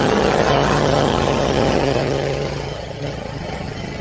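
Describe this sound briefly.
John Deere Z255 zero-turn mower running while it is driven back and forth and spun around on a test run, its sealed Hydro-Gear hydrostatic transmissions freshly refilled with oil.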